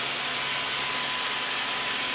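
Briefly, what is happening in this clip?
Steady mains hum with a hiss from a freshly powered-up homebrew tube amplifier setup (5881 push-pull amp on a variac at about 120 volts), idling with no signal playing.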